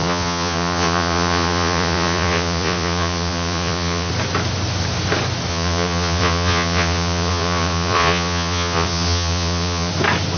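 A cardboard box being handled and opened: scattered light taps and clicks, the sharpest about seven and a half seconds in. Under it, a steady low hum and a faint sizzle of hot dogs on a griddle.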